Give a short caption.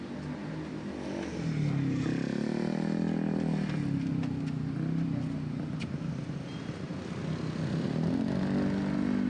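Street traffic, mostly motorcycles, passing continuously.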